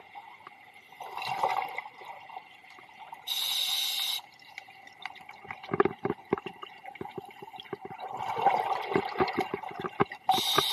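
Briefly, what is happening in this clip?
A scuba diver's regulator breathing underwater.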